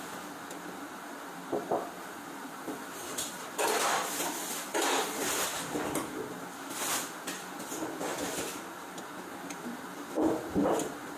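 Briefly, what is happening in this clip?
Kitchenware being handled: irregular knocks and clinks of dishes, pots and utensils.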